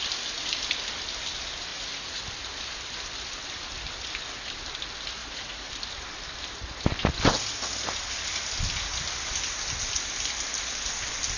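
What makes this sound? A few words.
rain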